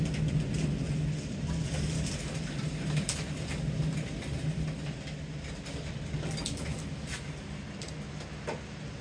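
A long roll of thunder during a thunderstorm, loudest at the start and slowly fading away, over rain with scattered sharp drips.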